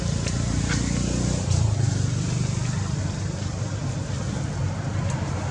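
Steady low hum of a running motor vehicle engine, with faint, brief high ticks over it.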